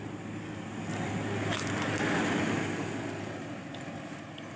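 Small pickup truck passing close by and driving off, its engine and tyres swelling to their loudest about two seconds in, then fading away.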